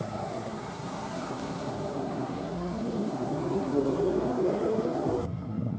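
Road traffic at a railroad grade crossing, with an engine's rising tone swelling to the loudest point about four to five seconds in. Near the end the sound drops off suddenly to quieter wind and distant traffic.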